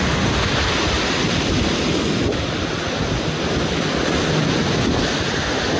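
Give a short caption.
Ocean surf washing steadily, with wind buffeting the microphone in low gusts.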